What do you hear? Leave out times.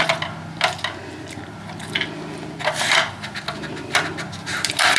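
Plastic pieces of a Kyjen Treat Jigsaw Glider dog puzzle feeder clicking and clattering as a dog noses and slides them to get treats out. Scattered irregular knocks.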